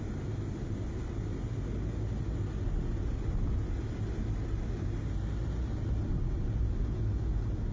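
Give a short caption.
Steady loud rushing of heavy rain and water pouring onto the road, heard from inside a moving vehicle over the rumble of its engine and tyres.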